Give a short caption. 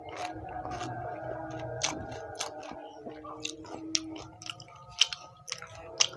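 Close-up chewing of a mouthful of pani puri, crisp fried puri shells stuffed with green chillies, with many short sharp crunches and crackles.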